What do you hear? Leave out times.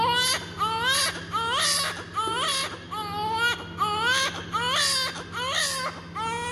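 A newborn baby, minutes after birth, crying: one longer cry early on.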